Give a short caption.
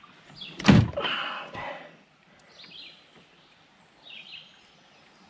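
Handling noise while rigging a folding kayak's seat with paracord.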